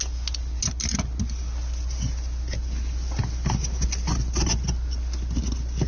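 Scattered clicks and knocks as a new Bosch fuel filter canister and its rubber fuel hose are handled and pushed into a metal mounting bracket, the sharpest knock about half a second in. A steady low hum runs underneath.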